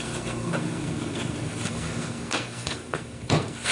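Two brief taps about a second apart in the second half, from hands handling dough and setting it down at a worktable, over a faint steady low hum.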